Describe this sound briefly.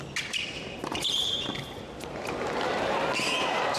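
Tennis rally on a hard court: sharp ball strikes off rackets and shoe squeaks over a hushed stadium.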